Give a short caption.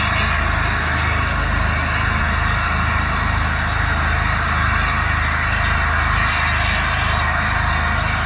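LNER A4 Pacific steam locomotive Sir Nigel Gresley standing with a steady hiss of escaping steam over a low, even rumble.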